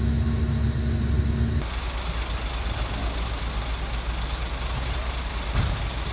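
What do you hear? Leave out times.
Excavator diesel engine running steadily at close range, a loud even hum.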